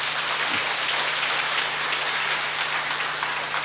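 Audience applauding: dense, even clapping that holds steady for the whole pause, with a faint low hum underneath.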